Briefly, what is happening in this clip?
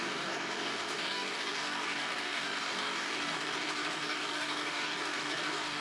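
2000 Johnson 25 hp two-stroke outboard idling steadily with its lower unit in a test barrel of water, smoking heavily.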